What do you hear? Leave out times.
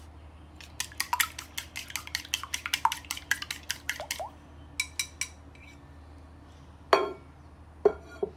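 Eggs being beaten with wooden chopsticks in a ceramic bowl.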